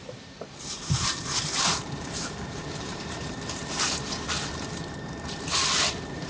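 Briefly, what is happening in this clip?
Fabric rustling and small handling clicks close by in a bus cabin.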